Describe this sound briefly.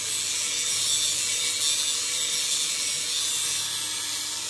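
Knife blade being sharpened on a power grinder: a steady harsh grinding hiss of steel against the abrasive, with a faint wavering whine underneath.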